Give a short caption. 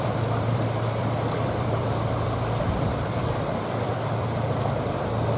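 Steady rush of flowing river water, with a low hum underneath that swells and fades slowly.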